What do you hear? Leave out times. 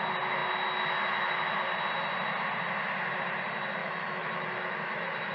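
Boeing 767 airliner's jet engines running at low taxi power.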